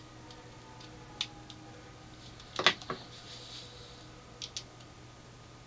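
Small scattered clicks and taps of a small screwdriver and a small metal part being handled, with a louder clatter of several clicks about three seconds in. A faint steady hum lies underneath.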